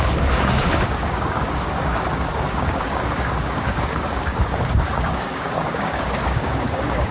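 Steady outdoor background noise, an even hiss over a low rumble, with a single sharp knock about four and a half seconds in.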